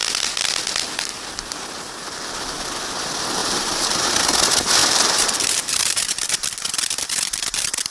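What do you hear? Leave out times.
Winda iFTN consumer firework going off.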